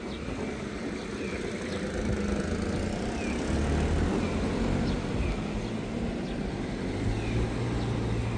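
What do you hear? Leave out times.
Road traffic.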